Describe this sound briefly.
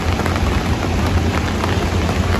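Heavy rain falling steadily, a continuous hiss dotted with many sharp individual drop hits.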